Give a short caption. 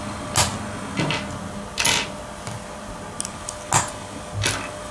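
K'nex plastic rods and connectors clicking and snapping together as pieces are fitted by hand.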